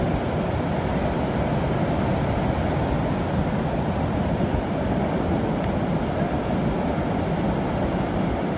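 Ocean waves breaking on rocks, with wind blowing on the microphone: a steady rushing noise.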